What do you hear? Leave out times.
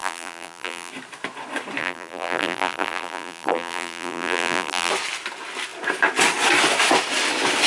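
Hands unwrapping and handling a wrapped handbag box: irregular rustling and scraping of the wrapping.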